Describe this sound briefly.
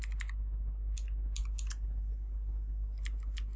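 Computer keyboard keys being typed in a few short runs of keystrokes as a password is entered, over a steady low hum.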